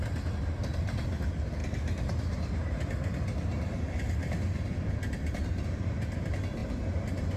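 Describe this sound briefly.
Freight train cars rolling past: a steady low rumble of steel wheels on rail with rapid clicking over rail joints, continuing without a break.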